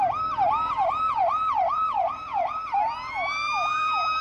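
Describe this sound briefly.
Several police car sirens sounding together over a low vehicle rumble.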